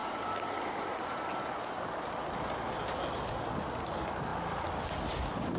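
Outdoor car park ambience: steady traffic noise with a low rumble that swells near the end, and a few faint clicks.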